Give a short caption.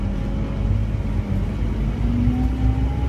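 Scania OmniCity double-decker bus engine heard from inside the lower deck.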